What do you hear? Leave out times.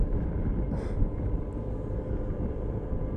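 Suzuki Burgman scooter cruising at a steady speed: a steady engine drone with wind and road rush, picked up by a camera mounted on the moving scooter.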